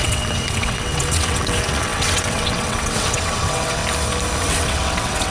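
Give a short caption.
Several Chihuahua puppies lapping milky liquid from a plate: faint, quick, irregular wet licking clicks, over a low steady rumble.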